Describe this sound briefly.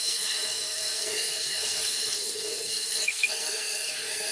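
Compressed air hissing from an air-gun nozzle pushed into the water-jacket passages of an Oldsmobile 350 V8 block, blowing loose rust out of the coolant passages. The hiss is loud and steady, with a faint whistling tone.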